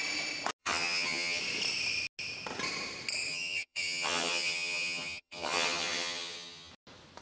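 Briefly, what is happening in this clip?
Badminton rally: rackets striking the shuttlecock back and forth while shoes squeak sharply on the court mat. The sound cuts out for an instant several times.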